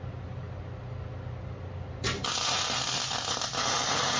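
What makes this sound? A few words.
MIG welder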